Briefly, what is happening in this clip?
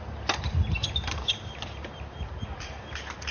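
Sharp strikes of a tennis ball off rackets and the hard court.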